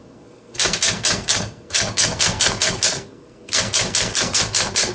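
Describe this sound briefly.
1937 Smith-Corona manual typewriter being typed on.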